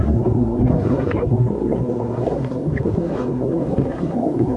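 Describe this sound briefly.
Low, rumbling underwater ambience of surging water, with scattered faint clicks.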